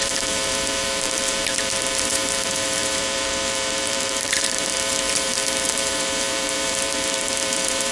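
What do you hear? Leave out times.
VLF natural radio through a loop-antenna receiver: irregular crackling clicks of sferics from distant lightning, with occasional tweeks, over a steady buzz of mains hum.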